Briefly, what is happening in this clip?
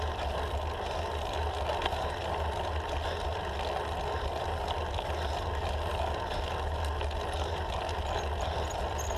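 Steady wind and road rumble on a handlebar-mounted camera's microphone as a road bicycle climbs, a constant low rumble with a hiss above it.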